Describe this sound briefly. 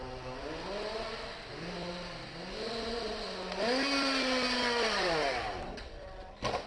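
Radio-controlled buggy's motor revving up and down in several rising and falling sweeps as it drives.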